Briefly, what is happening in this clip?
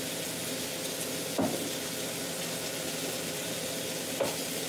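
Ground beef frying in a pan on the stove, a steady sizzle. Over it come about six short, sharp knocks from kitchen cupboards and a drawer being opened and shut.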